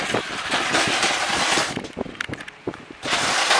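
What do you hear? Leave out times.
Knocks and clunks of a metal weather-instrument pod being handled and pushed into a pickup truck bed, with two longer rushes of noise.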